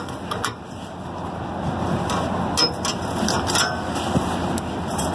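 Ratchet wrench clicking in irregular ticks as it turns the tension bolt of a mobile home tie-down anchor head, tightening the steel strap.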